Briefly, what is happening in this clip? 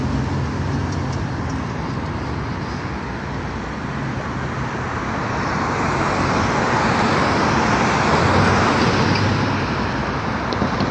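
Road traffic: cars driving past one after another on a multi-lane street.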